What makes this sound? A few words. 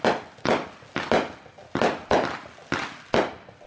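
fireworks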